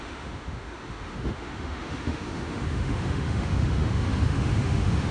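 Sea waves washing in and breaking against shoreline boulders, with wind buffeting the microphone. The surf grows louder in the second half.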